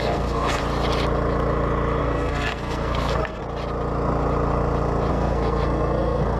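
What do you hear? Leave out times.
Steady drone of an engine running on an electrofishing boat.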